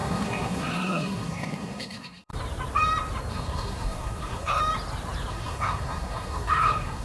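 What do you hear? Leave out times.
Chickens clucking in short repeated calls over a steady low rumble.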